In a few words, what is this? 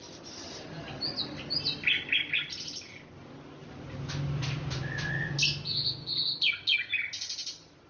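bulbul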